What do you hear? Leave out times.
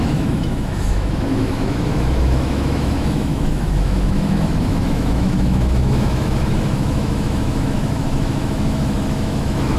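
Scania P250 truck's diesel engine running, heard from inside the cab while driving, with tyre noise from the wet road.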